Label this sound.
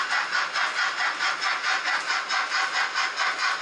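model steam locomotive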